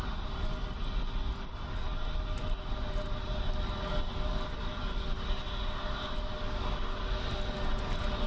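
Airbus A321 jet engines running steadily: a constant whine of several fixed tones over heavy low noise, with no spool-up or change in pitch.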